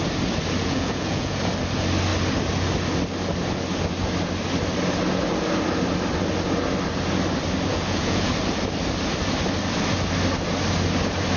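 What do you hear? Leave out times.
Passenger boat under way at speed: a steady low engine drone under the rush of its churning wake, with wind buffeting the microphone.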